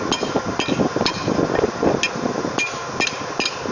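Hammer blows on steel, about eight sharp ringing strikes at uneven intervals, straightening a bent combine tine that was damaged by hitting concrete.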